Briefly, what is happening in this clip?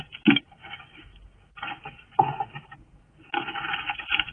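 A bird scratching and rustling in its nesting material, in several short bursts separated by pauses.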